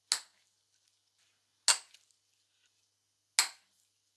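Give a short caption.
Metal parts of a Keyang PHD-38 hammer drill's gearbox being taken apart by hand.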